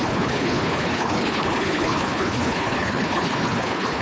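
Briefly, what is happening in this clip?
Marx tinplate O gauge train running on tinplate track.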